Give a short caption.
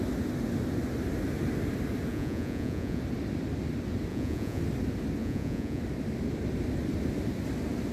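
Sea surf washing onto a pebble beach, a steady noise with wind blowing on the microphone.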